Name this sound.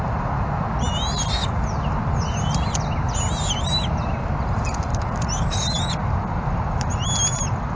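birds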